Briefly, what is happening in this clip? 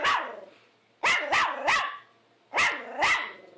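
Small dog barking repeatedly in clusters of two or three sharp barks, some drawn out into growls, reacting to its own reflection in a mirror.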